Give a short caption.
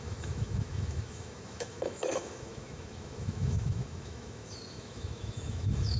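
Honeybees buzzing steadily over an open nuc colony.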